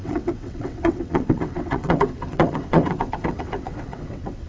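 Quarter-inch nut driver backing screws out of a plastic freezer slider adapter: faint, irregular small clicks and scratches, with one sharper click about three seconds in.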